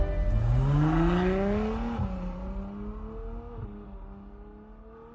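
Sports car engine accelerating hard, its pitch climbing steadily, then dropping sharply at an upshift about two seconds in; it runs on at a steadier pitch and fades away.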